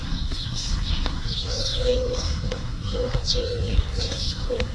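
Small birds chirping over and over, with faint scattered ticks and, from about two seconds in, a low steady tone that keeps breaking off.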